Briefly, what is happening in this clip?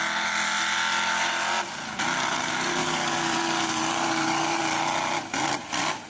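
Big-engined mud-bog truck running loud, its engine revved up and down several times.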